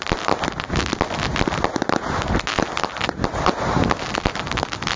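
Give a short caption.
A fast 70-shot fireworks cake, Wonderful Heaven (DC810), firing without pause.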